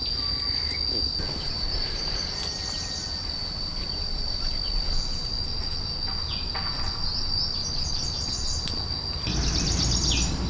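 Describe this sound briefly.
Steady high-pitched drone of insects in a garden.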